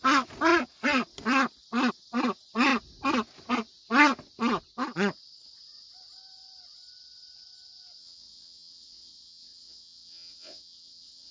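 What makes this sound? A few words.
duck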